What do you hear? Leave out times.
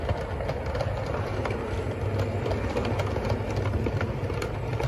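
Model railway diesel locomotive hauling parcels vans through the sidings: a steady electric motor hum, with the wheels clicking over rail joints and points.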